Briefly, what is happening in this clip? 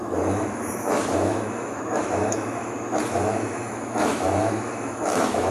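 Roadtec asphalt paver's diesel engine running steadily.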